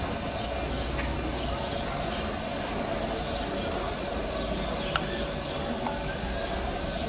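Birds chirping, short high calls repeated every half second to a second, over a steady outdoor background hum; a single sharp click about four and a half seconds in.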